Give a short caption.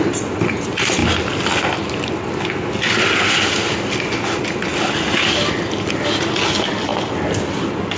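Scattered clinks and scrapes of a metal spoon against a plastic bowl as bread crumbs are added and stirred into marinated chicken pieces.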